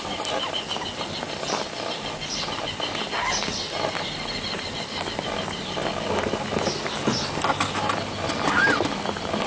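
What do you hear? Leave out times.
Newborn kitten mewing in many short, high, thin squeaks, repeated over and over, with a couple of lower calls and soft clicks and rustling in the nest.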